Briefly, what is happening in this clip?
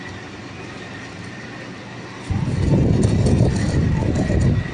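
Britânia BVT510 Turbo six-blade 50 cm table fan running.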